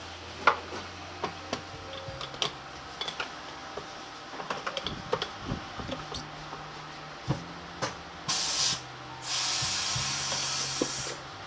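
Scattered clicks and knocks as a scooter wheel is handled and set on a tyre-changing machine, then two bursts of compressed-air hiss, one about a second long and one about three seconds long, from the machine's pneumatic system.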